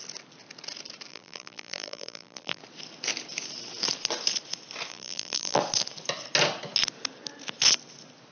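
Crumpled paper crinkling and rustling as it is handled close to the microphone, with scattered sharp clicks; the busiest handling comes in the second half, and the loudest click is a little after seven and a half seconds in.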